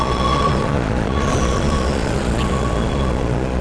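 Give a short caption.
The sliding doors of a Keikyu New 1000 series carriage close over a steady low hum.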